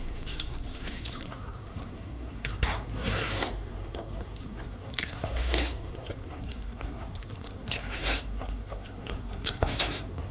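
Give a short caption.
Close-miked eating sounds of a person eating spicy ramen and a cheeseburger: wet chewing and mouth noises with scattered sharp clicks, and a few low thumps.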